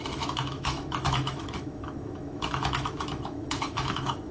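Typing on a computer keyboard: two quick runs of keystrokes with a short pause between them, ending in one sharper, louder click.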